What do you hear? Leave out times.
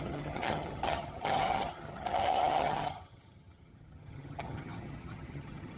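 Hyundai Terracan SUV crawling over rough dirt with its engine running.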